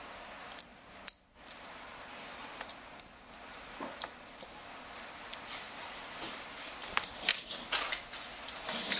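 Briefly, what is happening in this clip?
Light metallic clicks and clinks of tiny screws and iPhone parts being set down and picked at with a screwdriver and tweezers during a phone teardown.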